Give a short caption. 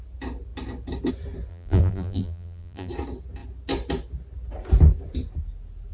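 Irregular clicks and light metallic taps of hand tools and bolts as a Magura MDR-P brake disc is fitted to a bike wheel hub.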